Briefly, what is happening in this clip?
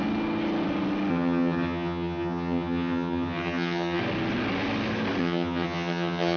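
Live grunge band playing a heavy, distorted section.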